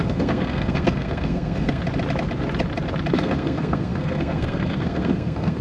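Inside the cab of a 2000 Chevrolet Silverado pickup crawling over a rough gravel road: steady engine and tyre rumble, with frequent small clicks and rattles as the truck jolts over the gravel.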